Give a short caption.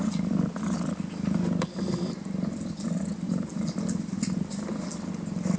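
Domestic cat purring steadily.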